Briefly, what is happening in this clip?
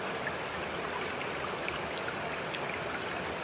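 Steady rushing water ambience like a flowing stream, with faint scattered splashy ticks, used as the masking background track of a subliminal.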